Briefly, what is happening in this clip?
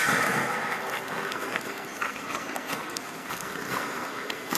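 Two dogs play-fighting.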